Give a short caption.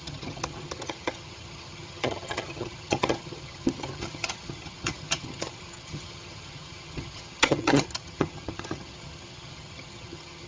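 Irregular small clicks and taps of hard plastic and metal parts being handled: a 3D-printed plastic chassis fitted to a diecast car body, with small pins pushed in and tiny screws turned with a precision screwdriver. A faint steady hum runs underneath.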